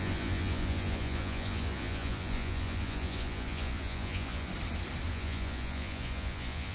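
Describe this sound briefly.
Heavy rain pouring down steadily, with a low rumble underneath.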